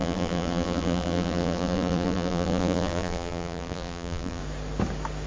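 Small demonstration wind tunnel's fan running steadily with a low hum, dropping a little in level a bit past halfway. A single sharp click near the end.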